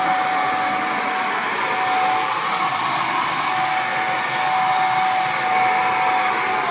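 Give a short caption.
Buildskill BPS2100 750-watt HVLP electric paint sprayer running while spraying paint: a steady blower noise with a high whine.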